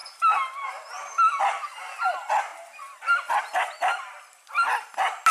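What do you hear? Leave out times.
Hunting dogs yelping and barking in quick, high-pitched, wavering calls.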